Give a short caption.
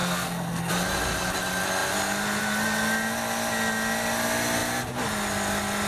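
Caterham race car's engine heard from inside the open cockpit, accelerating hard out of a slow corner.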